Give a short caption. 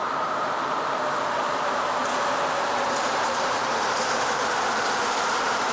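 Rubber-tyred Montreal Metro train pulling into the station and braking.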